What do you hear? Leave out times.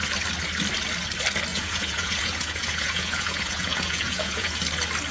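A steady stream of running water gushing and splashing without a break.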